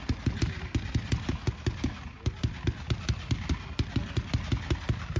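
Brothers 'Rock On' 500 gram consumer firework cake firing a rapid, even volley of shots, about six a second.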